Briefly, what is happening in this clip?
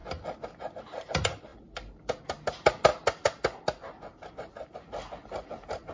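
A block of cheese being grated by hand on the coarse side of a grater.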